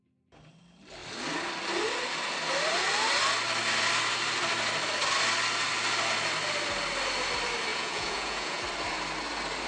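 Sur-ron electric dirt bike's motor and chain drive spinning the raised rear wheel, a test that the bike runs on the bypassed stock 60 V battery. It starts about half a second in with a motor whine that rises in pitch for a couple of seconds, then slowly falls as the wheel winds down, over a steady whirring of drive noise.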